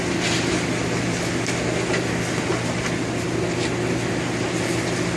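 A steady machine hum, with a few faint, brief swishes and taps as a towel wipes a car battery dry.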